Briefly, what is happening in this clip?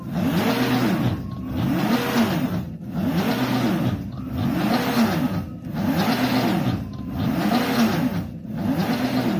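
Cutting Edge DCS 1500 flatbed sample cutter running a cutting job on brown board.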